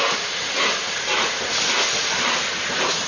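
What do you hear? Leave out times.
Peppercorn A1 steam locomotive 60163 Tornado starting its train. A short whistle tone sounds first.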